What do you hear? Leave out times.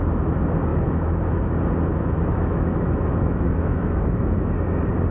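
KTM motorcycle engine running steadily at a constant cruising speed, mixed with wind and road noise.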